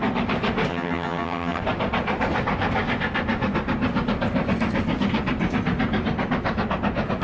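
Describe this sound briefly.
Coaches of a steam-hauled passenger train passing close by, their wheels clattering rhythmically over the rails.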